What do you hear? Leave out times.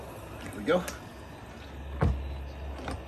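Scattered clicks and knocks of hard plastic as a fog machine is lifted out of a plastic tool-box housing and a mist unit is set in, over a steady low hum and faint steady insect chirping.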